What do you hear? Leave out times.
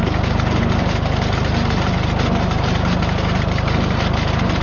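Tractor engine running at low, steady revs while pulling a Minneapolis Moline sickle bar mower through pasture grass. The revs are kept down to spare the old mower's worn drive belt.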